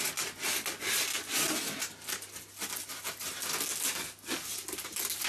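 Plastic wrap and packing tape being pulled and torn off a large cardboard box, with the cardboard flaps rubbing: a busy run of irregular crackles and scrapes.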